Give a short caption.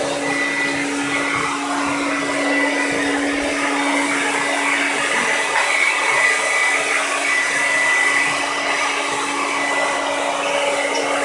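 Handheld hair dryer running steadily with a constant hum, blowing on a freshly bathed dog.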